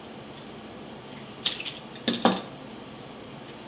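Three small metallic clicks: one about one and a half seconds in, then two close together a moment later, as a precision screwdriver and tweezers work a broken screw and inner housing out of a camera lens's mount.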